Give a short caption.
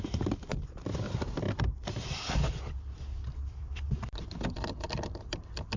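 Close handling noise of hands and a screwdriver working on a car's plastic trim panels: irregular clicks, taps and light plastic rattles over a low rumble.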